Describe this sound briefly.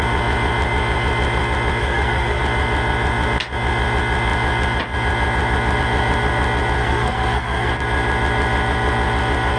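Steady mechanical hum, with a few faint clicks.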